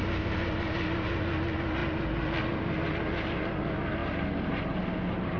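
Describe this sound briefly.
A formation of propeller-driven warbirds and small jets flying over, giving a loud, steady drone of aircraft engines and propellers.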